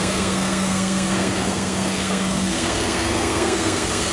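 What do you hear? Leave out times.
AVA Evolution P70 electric pressure washer running and spraying: a steady motor hum under the loud hiss of the water jet.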